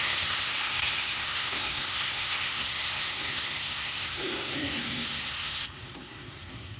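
Finely chopped onion sizzling loudly in hot oil in a kadhai and being stirred with a spatula. The sizzle is strongest just after the onion goes in and eases off slowly, then drops suddenly to a quieter sizzle about five and a half seconds in.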